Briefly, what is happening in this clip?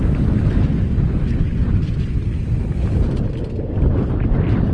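Loud, steady low wind rumble buffeting the microphone, as on a camera carried along by a moving dirt bike on an enduro trail.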